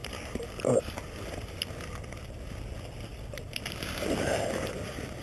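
A dog leash and its metal snap hook being handled at a dog's collar: a few small sharp metal clicks and rustling of leash and jacket. A brief voice sound about a second in is the loudest thing.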